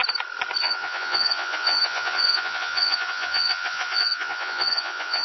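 Insects chirping: a short high chirp repeats about twice a second over a steady high drone and dense fine ticking, cutting in suddenly out of silence.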